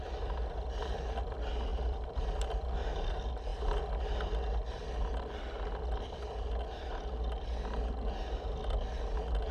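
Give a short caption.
Road bike climbing on an asphalt road: steady road and tyre noise with a deep rumble.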